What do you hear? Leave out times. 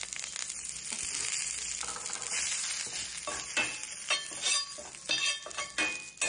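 Curry leaves sizzling in a hot black kadai while a metal slotted spoon stirs them, scraping and clinking against the pan in quick, irregular strokes.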